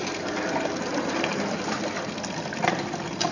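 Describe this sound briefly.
Thin stream of water from a stone street fountain's spout splashing steadily into the basin below.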